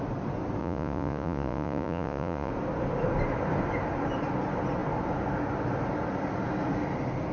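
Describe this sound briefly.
Cabin sound of a 2019 Suzuki Dzire AGS under way at expressway speed: steady engine and tyre noise, with the engine note rising as the car picks up speed a couple of times.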